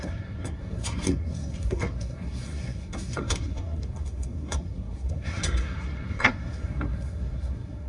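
Light metallic clicks and two short scrapes as a brake pad is pushed against its spring clips and worked into the rear caliper bracket. A steady low background rumble runs underneath.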